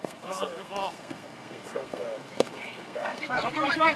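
Scattered voices calling out across a soccer field, growing louder and busier near the end, with one sharp knock about two and a half seconds in.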